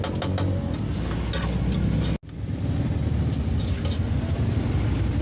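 Metal spatula clinking and scraping against a wok as the filling is stir-fried, over a steady low rumble of street traffic. The sound drops out abruptly a little under two and a half seconds in; after that the traffic rumble dominates, with only occasional faint clinks.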